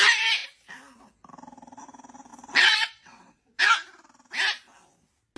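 A small dog growling and yapping: a short high bark, a steady growl lasting about a second, then three more short high barks.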